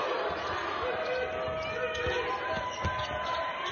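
Court sound of a televised basketball game: a ball bouncing on the hardwood floor amid the hum of the arena crowd, with a few short squeaky tones, like shoes on the court, through the middle.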